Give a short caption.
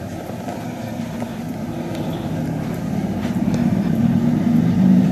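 Low mechanical hum with a few pitched tones.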